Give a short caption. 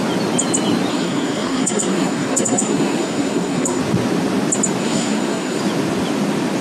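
Outdoor wind-and-water ambience: a steady rush of wind and choppy lake water, with faint bird calls and scattered short, sharp high ticks.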